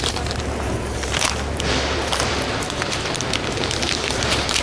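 Plastic bouquet-wrapping film rustling and crinkling as it is gathered and handled around the stems, with small crackles and two louder crinkles, one about one and a half seconds in and one near the end, over a low steady hum.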